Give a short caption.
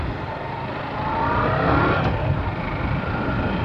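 Suzuki Gixxer 155's single-cylinder engine running under way with road and wind noise.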